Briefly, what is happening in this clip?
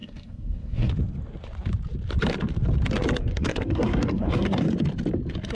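A summer flounder (fluke) being reeled in and landed into a plastic kayak.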